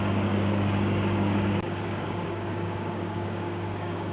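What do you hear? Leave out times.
GoldStar microwave oven running with a steady low electrical hum over the whir of its fan.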